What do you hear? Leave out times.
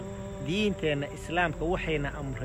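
A man talking, with a steady high-pitched chirring of crickets behind his voice.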